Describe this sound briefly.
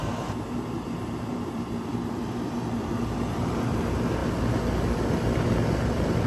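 2001 Comfortmaker 10 central air conditioner condenser unit running just after start-up.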